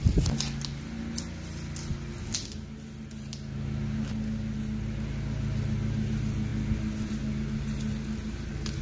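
Masking tape being peeled off a painted leather shoe, with crackly rips, over a steady low hum that cuts off abruptly at the end.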